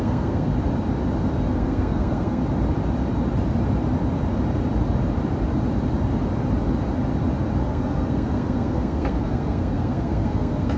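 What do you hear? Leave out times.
Steady cabin noise inside a jet airliner on approach: an even low rumble of airflow and engines, with a faint steady high tone above it.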